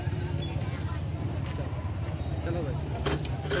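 Small motorcycles running nearby, a steady low rumble, with scattered voices of a crowd in the background.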